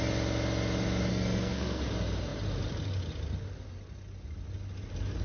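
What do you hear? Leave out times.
2007 GM 6.0L V8 engine running.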